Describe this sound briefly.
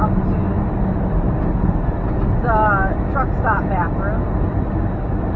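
Steady low drone of a semi-truck's engine and road noise inside the cab at highway speed, with a woman's voice talking in short stretches over it.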